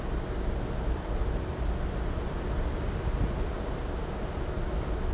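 Steady low outdoor rumble of street traffic and wind on the microphone, with no distinct clicks or knocks.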